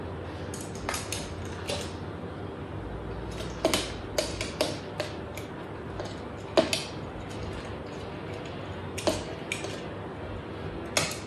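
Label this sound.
kitchen tongs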